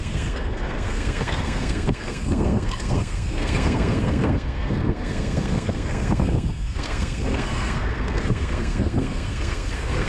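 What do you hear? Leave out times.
Wind buffeting a GoPro's microphone as a mountain bike rides fast down a dirt singletrack, over a steady rumble of knobby tyres rolling on dirt and gravel.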